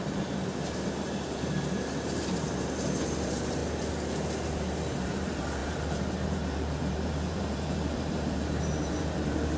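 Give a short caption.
Shatabdi Express LHB passenger coaches rolling past, a steady low rumble that grows a little louder.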